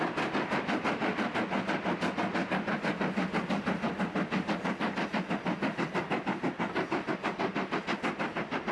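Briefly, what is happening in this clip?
GWR 4-6-0 steam locomotive working a passenger train past.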